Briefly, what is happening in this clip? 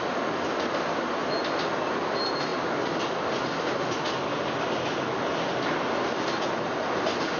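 Steady running noise of an R160A New York City Subway car as heard from inside it, with wheels clicking irregularly over the rails.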